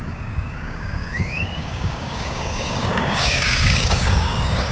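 Reely Raptor 6S RC car's brushless electric motor whining, rising in pitch as it accelerates. About three seconds in it grows louder, with a rush of noise as the car comes close and jumps.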